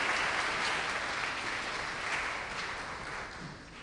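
Audience applauding in a large hall. The applause is steady at first and fades away over the last couple of seconds.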